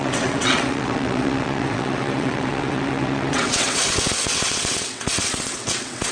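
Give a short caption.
Steady low hum.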